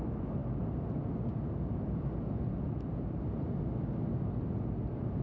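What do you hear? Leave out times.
Steady running noise inside the passenger cabin of a 700 series (3000 subseries) Shinkansen at speed: an even low rumble with a hiss over it.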